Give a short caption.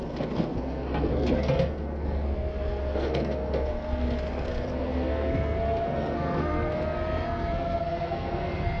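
Loader engine running under load while pushing snow with a front plow blade, its pitch rising and falling as the revs change.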